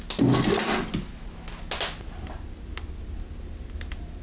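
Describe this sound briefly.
Split firewood logs knocking and clattering together as they are pulled from a woodpile and gathered in the arms, a run of irregular wooden clicks and knocks, with a dog panting.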